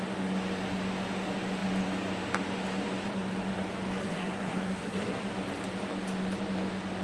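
Steady mechanical hum of building ventilation fans, an even rushing noise over a constant low drone.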